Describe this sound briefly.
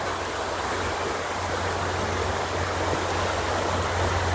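Shallow river running over a stony bed: a steady rush of water.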